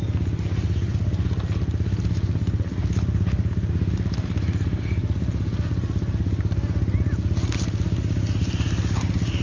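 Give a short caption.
Komodo dragons feeding on a goat carcass: scattered faint crunching and tearing clicks as they bite and pull at the meat and bone, over a steady low hum.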